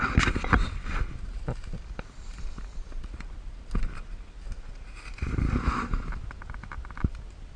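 Close handling and rustling noise: irregular rubbing, scraping and knocks right at the microphone, with a louder rustle about five seconds in and a quick rattle of clicks just after it.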